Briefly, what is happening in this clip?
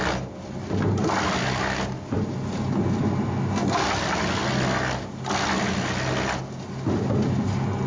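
Electric-motor-driven disc wood chipper running with a steady hum.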